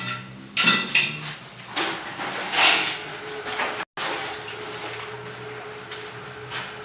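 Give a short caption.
A steel bricklaying trowel scraping and knocking on mortar and ceramic bricks, with irregular metallic clinks and scrapes.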